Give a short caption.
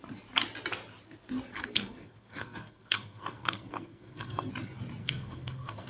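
Close-up chewing and mouth noises of a person eating by hand, with about half a dozen sharp, irregular crunches.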